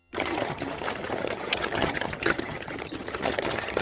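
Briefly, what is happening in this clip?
Foil potato-chip bag crinkling and crackling continuously as a cat lies on it and shifts about.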